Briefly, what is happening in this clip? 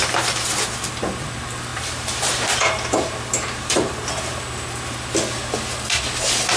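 Irregular metallic clinks and rattles of a wire hamster cage as a kitten paws at its bars and base, coming in bursts.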